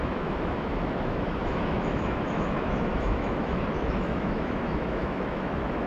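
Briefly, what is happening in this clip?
Steady rush of ocean surf.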